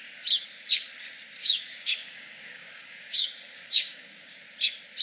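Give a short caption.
Small songbirds chirping.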